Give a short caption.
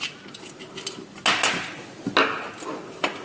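Thin metal mudguard stays and small screws clinking and clanking against a bicycle mudguard as they are fitted by hand with a screwdriver. Scattered sharp clicks in irregular clusters.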